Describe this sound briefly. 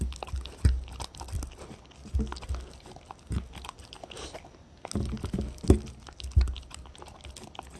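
Dog eating close to a microphone.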